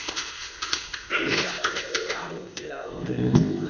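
Rapid light clicks, typical of small dogs' claws tapping on a grooming table, mostly in the first second or so, followed by a low voice.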